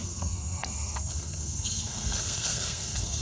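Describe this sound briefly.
Outdoor tree-canopy ambience.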